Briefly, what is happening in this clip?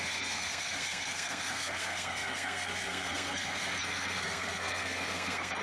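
A steady low machine hum.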